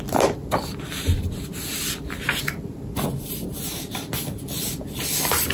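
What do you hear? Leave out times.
Sheets of patterned paper rustling and rubbing as they are handled and laid down on a pile.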